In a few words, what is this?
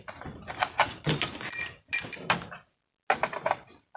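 kitchen utensils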